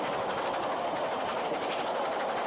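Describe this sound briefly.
Ffestiniog Railway narrow-gauge train running along the line, a steady rolling clatter of carriage wheels on the rails.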